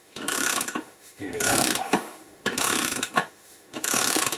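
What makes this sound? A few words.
ratchet wrench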